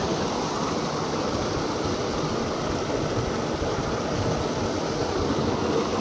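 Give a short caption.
A small waterfall rushing steadily over rocks close by, water pouring down into a rock pool.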